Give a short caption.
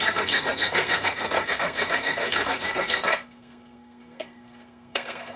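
Coarse file scraping on a freshly fitted clock pivot wire as the wheel's arbor spins in a small lathe, filing the new pivot down to length.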